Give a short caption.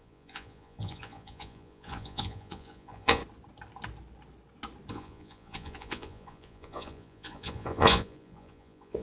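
Small hard-plastic clicks and knocks as a Transformers Grimlock figure's arm and hand-held weapon are handled and fitted together: a scattered run of light clicks.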